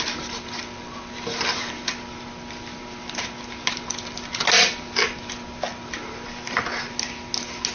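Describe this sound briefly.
Scattered clicks, taps and rustles of cardboard and plastic packaging as a tiny toy RC truck is worked loose from its box insert with a small metal tool, a few sharper clicks standing out. A faint steady hum runs underneath.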